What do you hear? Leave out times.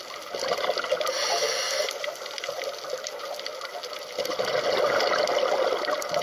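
Underwater water noise.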